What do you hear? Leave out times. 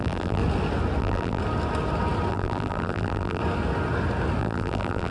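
Busy city-street ambience: a steady wash of urban noise with passers-by talking.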